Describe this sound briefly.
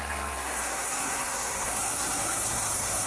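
Cessna 170B's piston engine and propeller running at high power as the tailwheel plane rolls over snow.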